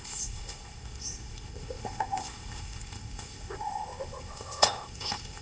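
Hens clucking faintly, a few short calls, with one sharp click just before four and a half seconds in.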